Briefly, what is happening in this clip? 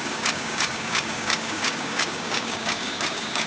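Combination buckle-and-knife paper folding machine running, sheets feeding through with a rapid, even mechanical clatter.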